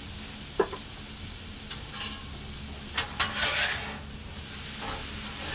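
Zucchini, potatoes and onions sizzling on a hot flat-top griddle. There is a sharp knock just under a second in, then metal spatulas scrape and turn the vegetables, loudest from about three to four seconds in.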